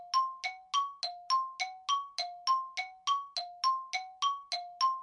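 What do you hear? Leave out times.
The 2018 Toyota Camry's dashboard warning chime dinging over and over.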